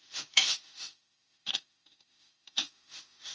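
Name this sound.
scratching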